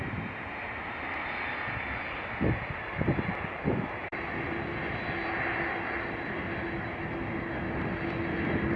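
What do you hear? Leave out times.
Boeing 767-300 airliner's jet engines running at low taxi power: a steady whine over a rushing hiss with a held hum beneath.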